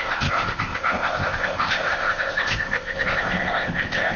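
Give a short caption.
Small robots' electric gear motors whirring steadily as the robots drive, with a few faint ticks along the way.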